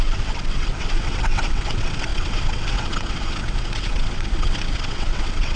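Mountain bike rolling along a gravel fire road: tyres crunching over loose gravel and the bike rattling, with scattered sharp clicks over a steady low wind rumble on the microphone.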